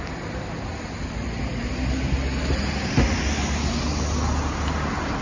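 Road traffic in front of a station plaza: a steady low rumble of vehicles that swells somewhat from about two seconds in, with a single knock about three seconds in. The sound cuts off suddenly just before the end.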